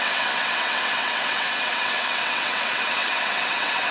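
Electric heat gun running, its fan blowing a steady rush of hot air with a faint hum, used to shrink a heat-shrink wire connector.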